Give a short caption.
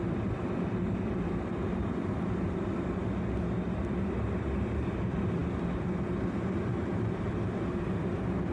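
Amtrak Pacific Surfliner passenger train close by, running with a steady low diesel rumble.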